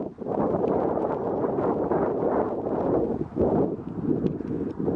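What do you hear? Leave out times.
Wind buffeting the camera's microphone.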